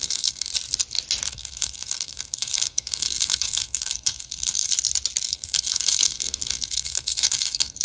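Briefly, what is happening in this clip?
Hundreds of small, smooth magnetic ferrite pebbles clicking against each other and the metal tin as fingers press and stir them.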